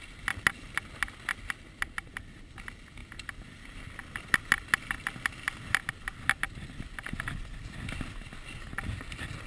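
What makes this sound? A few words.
ski bike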